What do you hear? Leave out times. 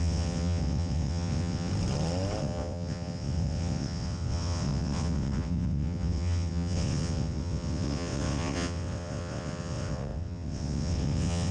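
Compact demolition derby car's engine revving up and down repeatedly, heard from inside the stripped cabin next to the engine, with frequent bangs and clatter of collisions with other cars.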